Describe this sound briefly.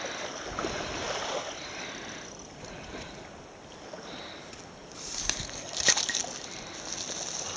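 Seaside wind and surf noise, swelling and easing.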